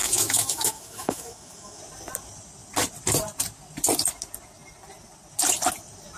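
A cat's paw patting and slapping at the water surface, giving irregular sharp little splashes, some in quick clusters, with short pauses between.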